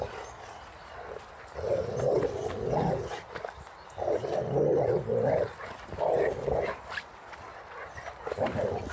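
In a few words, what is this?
dog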